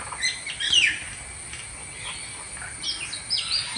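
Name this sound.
kitten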